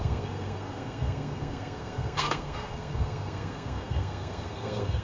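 Honeybees buzzing around an opened hive, a steady low hum, with one sharp click about halfway through as a hive tool works a wooden frame. A few faint bird chirps come near the end.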